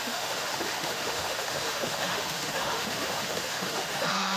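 Small stream running steadily between snow banks. About four seconds in, a short, louder pitched call rises over it.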